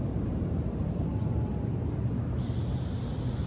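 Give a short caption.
Strong wind rushing over the microphone mixed with the rush of storm surf, a loud steady noise heaviest in the low end.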